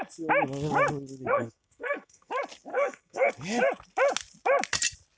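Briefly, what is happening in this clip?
Hunting dog barking rapidly at an animal hidden in a hole in the ground.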